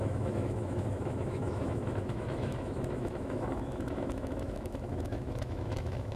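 Falcon 9 rocket launch rumble heard from about three miles away: the steady, low roar of its nine Merlin 1D engines climbing away, with a faint crackle.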